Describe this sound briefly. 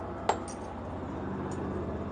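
A spatula and a steel bowl clinking against the rim of a stainless-steel pot of batter as the batter is stirred and an ingredient tipped in.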